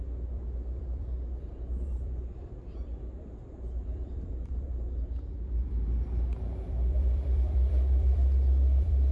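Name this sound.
ferry engine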